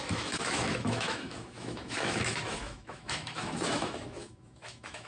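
Gift wrapping paper rustling and tearing by hand in a string of irregular noisy bursts as a box is unwrapped, going quiet for the last second or so.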